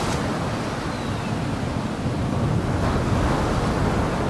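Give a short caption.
Storm surf on Lake Michigan: waves breaking in repeated rushes over a steady wind.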